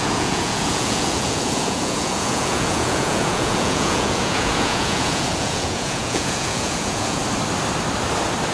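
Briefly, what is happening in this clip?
Baltic Sea surf breaking and washing onto a sandy beach.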